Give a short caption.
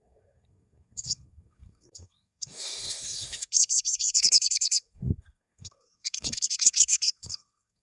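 Male olive-backed sunbird singing.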